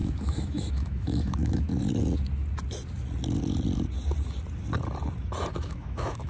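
Pit bull snorting and grunting through her nose in repeated short bouts while chewing on a stick, with a few sharp crunches of the stick near the end.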